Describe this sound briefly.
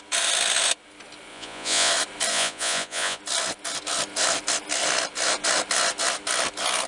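Wood lathe turning a pear-wood blank while a hand-held turning tool cuts it: a hissing scrape broken by many short gaps as the tool is engaged and lifted, with the lathe's faint steady hum beneath. The wood is soft and loose and tears out in chips more than it cuts cleanly.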